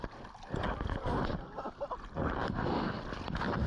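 Water splashing and sloshing over a wet camera worn against a life vest, with uneven buffeting and many short knocks and scrapes as the camera rubs against the vest webbing.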